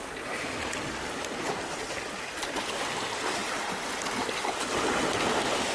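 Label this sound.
ocean waves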